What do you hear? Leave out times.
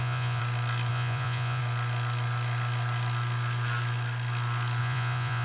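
CPS Pro-Set 1.9 CFM dual-stage vacuum pump running steadily with a constant low hum, holding a deep vacuum of about 29.9 inches of mercury, down in the tens of microns: a good working pump at the bottom of its pull-down.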